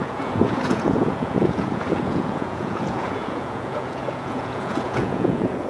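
Wind buffeting the microphone in uneven gusts, over a faint wash of open water.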